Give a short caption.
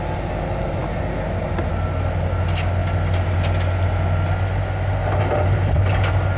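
A distant crane's diesel engine running steadily as it picks up demolition debris from a dry kiln and loads it onto a truck.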